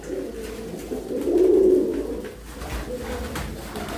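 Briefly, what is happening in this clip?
A flock of Iraqi fancy pigeons cooing, many birds calling over one another in a continuous, swelling low murmur of coos.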